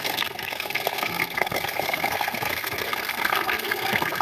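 Tap water pouring in a steady stream onto a stainless steel plate and splashing onto a concrete slab while the plate is rinsed by hand, with small uneven spatters and clinks.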